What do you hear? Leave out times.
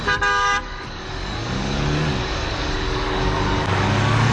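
A Mahindra Thar's engine revving hard over and over, each rev rising and falling, as the SUV climbs a steep sandy slope.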